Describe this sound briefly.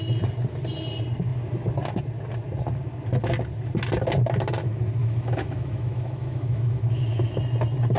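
Screwdriver working the centre screw of a top-loading washing machine's plastic pulsator to unscrew it: irregular sharp metal clicks, knocks and scrapes, over a steady low hum.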